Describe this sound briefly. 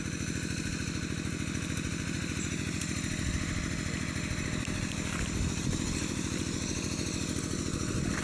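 The small engine of a water pump draining the pond, running steadily at an even speed.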